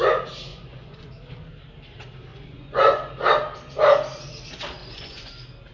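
A dog barking: one bark, then a few seconds later three barks about half a second apart.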